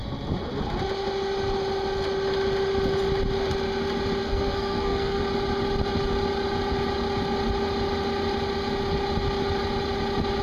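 Electric boat drive motors running together: a whine rises and settles into a steady tone about a second in as both motors come up to speed, over a constant low rumble.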